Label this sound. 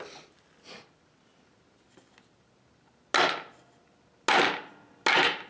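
hammer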